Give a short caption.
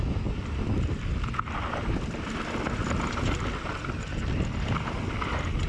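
Wind rushing over the camera microphone and a steady rumble of knobby mountain-bike tyres rolling over a dirt and loose-rock trail, with occasional brief clatters from the bike over bumps.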